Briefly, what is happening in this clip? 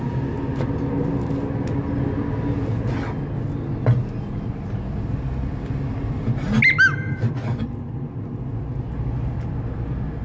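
Cleaver cutting raw chicken thighs on a wooden chopping board, with a few sharp knock-like taps of the blade on the board, over a low steady hum.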